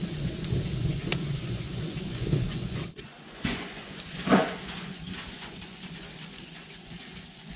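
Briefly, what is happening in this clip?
Wood fire burning in a small cast-iron wood stove with its door open: a steady low rush of flame with scattered crackles and pops.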